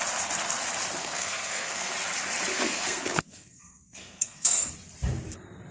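Steady hiss of a whole chicken cooking in a pot, which cuts off suddenly about three seconds in. A few sharp clicks and a short low thump follow near the end.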